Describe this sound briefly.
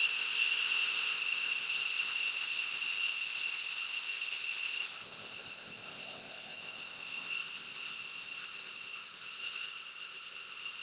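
F-15E Strike Eagle's twin turbofan engines running at taxi power: a steady high-pitched whine over a rushing hiss.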